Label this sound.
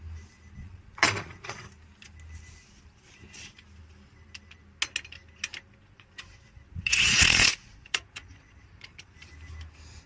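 impact wrench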